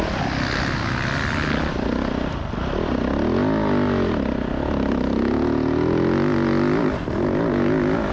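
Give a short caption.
Motocross dirt bike engine running hard, its pitch repeatedly climbing as the throttle opens and dropping between bursts.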